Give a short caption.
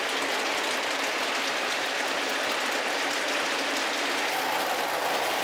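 Model freight train rolling along the layout's track.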